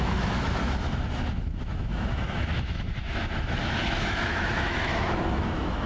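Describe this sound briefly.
Storm wind rumbling steadily on the microphone.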